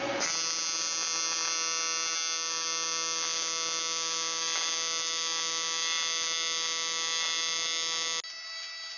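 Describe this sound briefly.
AC TIG welding arc buzzing steadily as a bead is laid on aluminium with filler rod. The buzz changes tone and loudness abruptly several times.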